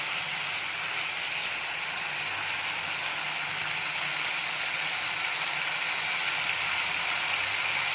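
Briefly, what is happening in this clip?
Mutton masala frying in a pan: a steady, even sizzle.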